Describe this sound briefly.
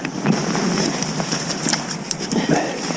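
Wet keepnet mesh rustling and clicking as fish are tipped from the net into a weigh sling.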